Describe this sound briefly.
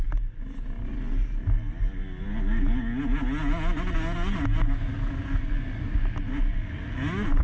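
KTM SX150 two-stroke motocross engine racing under load, its pitch rising as it revs out and dropping back again and again through gear changes and throttle on and off.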